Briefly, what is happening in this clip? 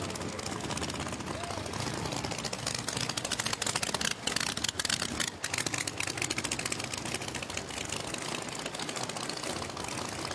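Drag race car engines idling and revving, over crowd chatter.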